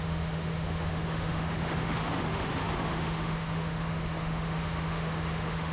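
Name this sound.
ocean waves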